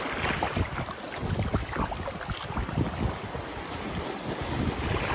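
Wind gusting on the microphone over the wash of sea water, with uneven low rumbling buffets.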